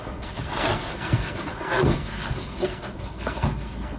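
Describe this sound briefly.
Plastic packaging bag crinkling and rustling as it is handled and pulled in a cardboard box.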